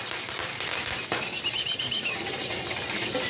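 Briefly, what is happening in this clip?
Crowd noise at an open-air bull race.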